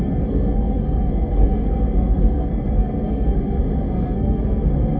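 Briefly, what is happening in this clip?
Steady low cabin rumble inside an airliner taxiing after landing.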